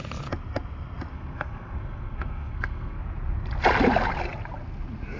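A small largemouth bass splashing into pond water as it is tossed back, a short splash about three and a half seconds in, over a low steady rumble, with a few light clicks before it.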